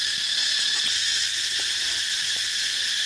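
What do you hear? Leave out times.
Steady, shrill drone of a chorus of forest insects, several high pitches held without a break.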